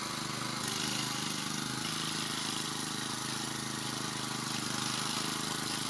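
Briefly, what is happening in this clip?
Vari two-wheel walking tractor's engine running steadily as it pulls a tine cultivator through the soil of a garden bed.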